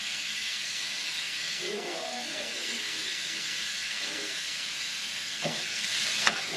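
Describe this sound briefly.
Venison backstrap frying in butter in a pan.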